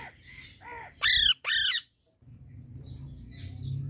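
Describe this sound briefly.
Alexandrine and Indian ringneck parakeets calling: scattered short chirps.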